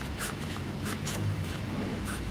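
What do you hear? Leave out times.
Ballpoint pen scratching on lined notepad paper in short, faint, irregular strokes while sketching.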